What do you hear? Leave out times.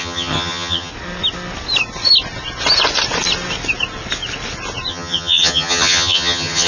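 Young chicks peeping faintly, with short high chirps scattered throughout and a few brief scuffs and rustles.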